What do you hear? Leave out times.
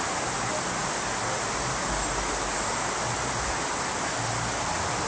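A river running steadily: an even, unbroken rush of flowing water.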